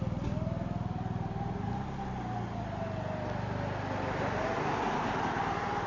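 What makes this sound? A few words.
siren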